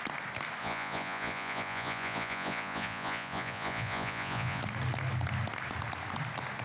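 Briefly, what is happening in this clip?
A large assembly of delegates applauding steadily, the applause electing the only candidate by acclamation.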